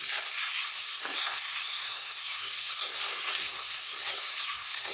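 Sliced onions and chopped garlic sizzling steadily in hot vegetable oil in a frying pan. A spatula stirs them, with a few brief scrapes against the pan.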